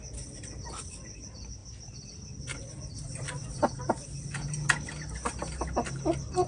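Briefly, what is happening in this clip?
Silkie chickens clucking at intervals, with scattered sharp clicks throughout. A steady high trill, plausibly insects, runs underneath.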